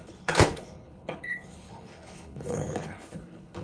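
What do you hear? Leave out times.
Microwave oven and dishes being handled.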